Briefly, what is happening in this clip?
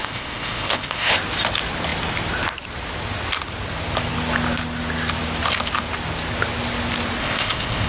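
Irregular sharp scratches and clicks of a kitten clawing and biting at a dangled sisal rope toy.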